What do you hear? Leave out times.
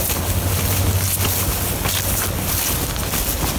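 Footsteps of people walking over dry grass and fallen leaves on a woodland path, the steps landing irregularly.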